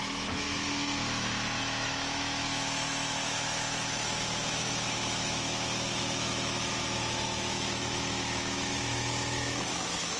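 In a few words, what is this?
engine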